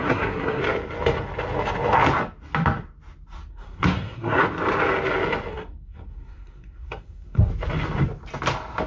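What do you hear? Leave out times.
Knocking and scraping against the inside of a plastic kayak hull as a magnet is dragged along it to pull a weighted wire through. Scattered sharp knocks and clicks.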